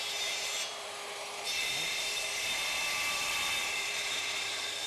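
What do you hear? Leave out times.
Festool plunge-cut circular saw running along its guide rail, its blade cutting through the bottom edge of a wooden door: a steady motor whine under the noise of the cut.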